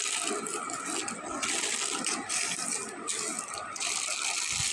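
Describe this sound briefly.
Plastic packaging crinkling and rustling in irregular bursts as a plastic mailer bag and a clear plastic bag are handled and opened, with a few soft knocks.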